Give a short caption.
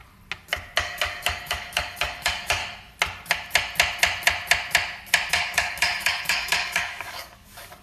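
Chef's knife rapidly chopping green vegetables, bitter gourd among them, on a wooden cutting board.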